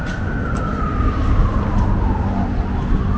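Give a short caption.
Emergency vehicle siren on a slow wail, gliding up and down.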